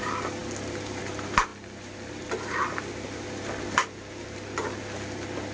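Slotted metal spatula stirring mashed-potato bhaji in a frying pan, knocking and scraping against the pan a few times, sharpest about a second in, over a faint steady hiss of the bhaji cooking.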